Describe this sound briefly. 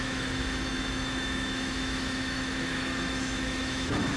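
Miyano LM-11 CNC lathe running after being switched on: a steady hum with a whine in it sets in at once.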